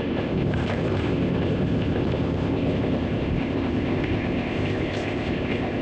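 Steady low rumbling noise, with a couple of faint splashes or knocks about half a second in as a crucian carp thrashes at the surface and is scooped into a landing net.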